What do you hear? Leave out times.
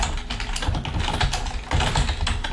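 Typing on a computer keyboard: a quick, continuous run of key clicks.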